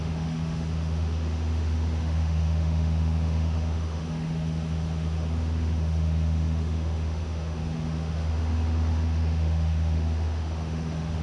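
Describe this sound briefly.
Cabin drone of a Dash 8-100 twin turboprop.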